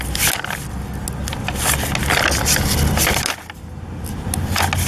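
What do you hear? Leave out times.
Crinkling and crackling of a plastic sticker sheet being handled, with sharp irregular clicks as stickers are peeled off it and pressed down, over a steady low background rumble.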